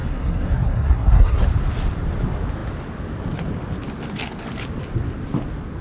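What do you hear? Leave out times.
Wind buffeting the camera microphone.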